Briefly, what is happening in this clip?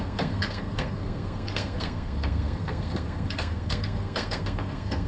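Handling noise on a phone's microphone: irregular light clicks and taps over a low steady hum.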